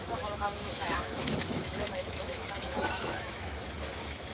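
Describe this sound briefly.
Steady rumble of a moving passenger train heard from inside the coach: wheels running on the rails, with occasional light clicks.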